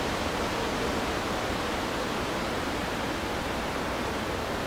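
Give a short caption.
A steady rushing noise throughout.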